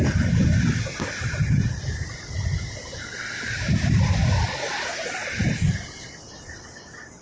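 Steady hiss of ocean surf washing on a sandy beach, with low muffled thumps every second or so.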